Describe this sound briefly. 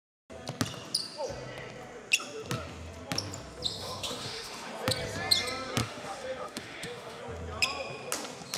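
Basketballs bouncing on a hardwood gym floor.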